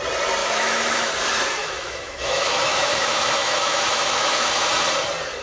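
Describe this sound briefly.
Handheld hair dryer blowing.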